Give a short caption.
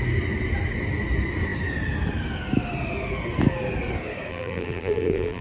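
Toei Mita Line 6300 series train's traction motor and inverter whine, several tones sliding steadily down in pitch as the train brakes, over low running rumble.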